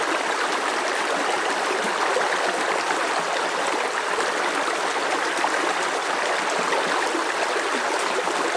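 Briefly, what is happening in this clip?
Shallow rocky stream running over stones and low ledges, a steady water noise that does not let up.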